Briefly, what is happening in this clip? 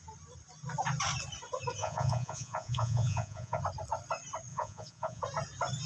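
Flock of desi chickens clucking as they peck at grain.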